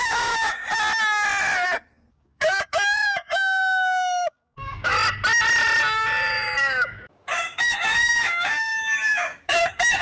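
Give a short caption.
Several different roosters crowing one after another, a dozen or so loud crows, many ending in a long, drawn-out falling note, with abrupt cuts between clips.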